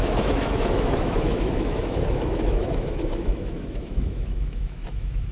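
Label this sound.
miniature train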